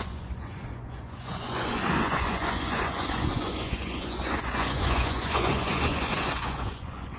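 Hand-pump pressure sprayer hissing as it puts a fine spray onto a canvas boat spray hood. The spraying starts about one and a half seconds in and stops shortly before the end.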